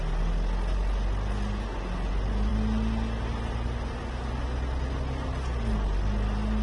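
Diesel engine of an Alexander Dennis Enviro 500 MMC 12.8 m double-decker bus pulling away and accelerating, heard from inside the bus. It is a deep, loud engine drone whose pitch climbs, drops briefly at a gear change about two seconds in, climbs again, and drops once more near six seconds in.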